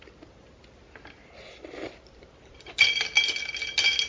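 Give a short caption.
Eating utensils clinking against dishes during a meal.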